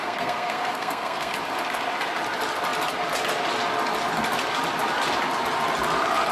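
Roco H0-scale ICE Velaro model train running, with many fine clicks of its wheels over the track and a steady electric whine from its onboard sound decoder. It grows slowly louder toward the end.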